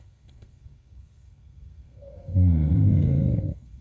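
A man snoring in his sleep: one loud, deep snore lasting just over a second, beginning past the halfway point.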